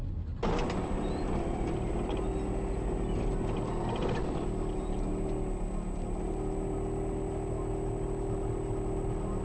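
Car engine and road noise as heard by a dashcam, steady with a few held tones; it jumps suddenly louder about half a second in and cuts off abruptly near the end.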